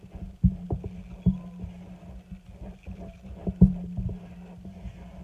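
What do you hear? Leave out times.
Spatula stirring flour into a thick cookie batter in a stainless steel bowl, with uneven knocks and scrapes against the bowl's side, over a steady low hum.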